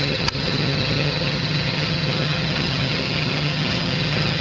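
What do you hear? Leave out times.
Jacobsen 14 LT garden tractor's engine running steadily while mowing, with the mower deck engaged.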